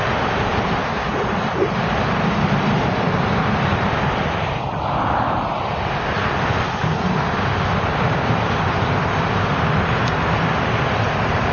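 Steady roar of traffic on a multilane highway, with cars whooshing past close by twice. Underneath is the low drone of an approaching NJ Transit RTS transit bus's diesel engine.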